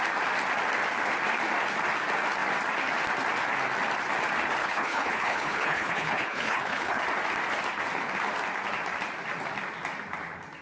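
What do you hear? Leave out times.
Audience applauding after a concert performance.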